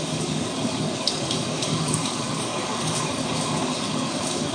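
Steady rain with scattered drip ticks, layered over a low, even rumble.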